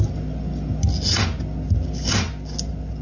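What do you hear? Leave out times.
Knife cutting fruit on a cutting board: irregular sharp knocks and clicks, a few of them louder, over a faint steady hum.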